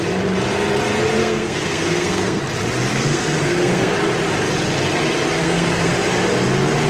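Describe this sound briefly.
Demolition derby cars' engines revving hard together, their pitch rising and falling over and over as the drivers accelerate and back off.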